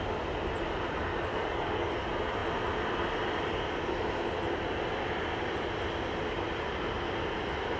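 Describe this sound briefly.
Airbus A320's CFM56 turbofan engines at takeoff thrust as the jet takes off and climbs away: a steady jet roar.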